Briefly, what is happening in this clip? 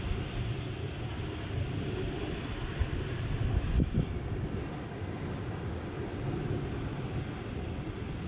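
Wind buffeting an action camera's microphone: a steady low rumble that swells and eases.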